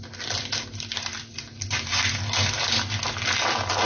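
Crinkling of a trading card pack's foil wrapper as it is handled and torn open, with louder crackles about two seconds in and near the end.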